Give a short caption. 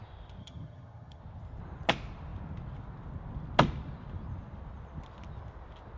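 Axe striking wood.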